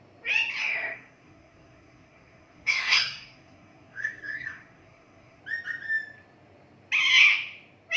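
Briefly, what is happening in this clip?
Rose-ringed (Indian ringneck) parakeet calling repeatedly.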